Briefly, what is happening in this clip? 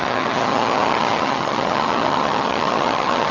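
Steady background hiss of room noise, even and unchanging, with no distinct events.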